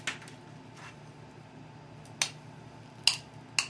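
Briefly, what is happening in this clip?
Pressure flaking a chert Dalton point: about eight sharp clicks at irregular intervals as a copper-tipped flaker presses flakes off the stone's edge.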